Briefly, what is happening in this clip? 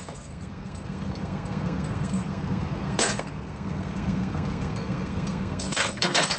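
Heavy steel flail-drum chains clinking and jangling now and then as they are handled, over a steady low machine hum.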